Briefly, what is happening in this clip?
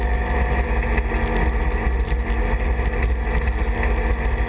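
Side-by-side UTV engine running while driving, heard from the cab over a heavy low rumble.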